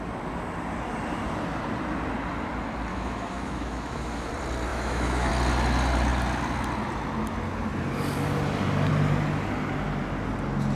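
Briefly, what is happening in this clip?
Road traffic on a town street: vehicles pass one after another, the noise swelling and fading several times.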